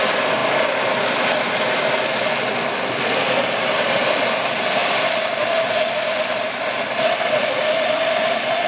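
Propane torch flame burning steadily, turned up high: a noisy, even hiss with a steady tone running through it, heating an aluminum joint to brazing temperature.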